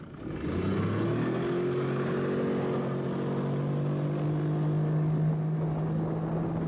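Yamaha 25 hp outboard motor throttling up about half a second in, then running at a steady speed, with its pitch easing off near the end.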